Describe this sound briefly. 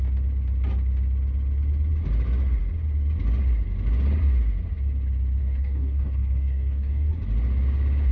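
Air-cooled flat-four engine of a 1979 VW T2 campervan running at idle, heard from inside the cab.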